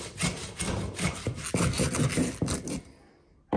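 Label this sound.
saw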